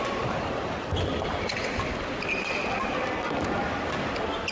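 Badminton arena ambience between rallies: a steady low crowd murmur with scattered small clicks and a few short high squeaks of shoes on the court.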